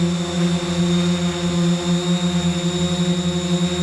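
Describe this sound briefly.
3DR X8 octocopter's eight electric motors and propellers running at a steady hover, a loud whine that holds one pitch, heard from the camera mounted on the drone itself.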